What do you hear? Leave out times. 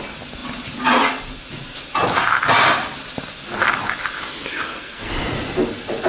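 Irregular small clicks and taps of a bare GoPro circuit board and soldering tools being handled and set down on a bench.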